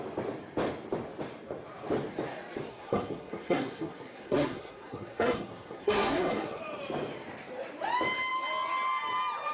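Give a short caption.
Bodies and strikes hitting a wrestling ring: a string of sharp thuds and slams on the canvas over crowd noise in a hall.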